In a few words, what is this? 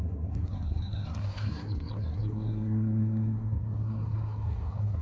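boat engine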